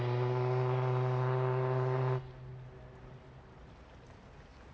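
Paddle steamer Waverley's whistle sounding one long, deep, steady blast that cuts off sharply about two and a half seconds in, leaving a brief echo over wind and water noise.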